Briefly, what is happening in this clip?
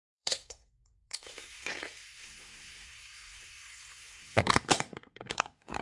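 ASMR trigger sounds made along with hand gestures.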